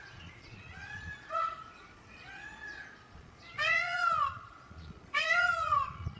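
Indian peafowl (peacock) screaming: fainter calls repeat about once a second at first, then two loud screams come about a second and a half apart, with a third starting right at the end.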